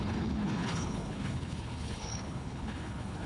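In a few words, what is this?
vehicle engine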